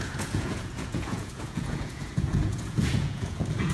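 Horse cantering on the sand footing of an indoor arena: a steady run of low, dull hoofbeats, several a second.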